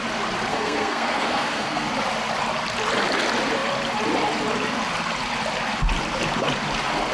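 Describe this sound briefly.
Polar bear swimming in a pool: water sloshing and lapping steadily.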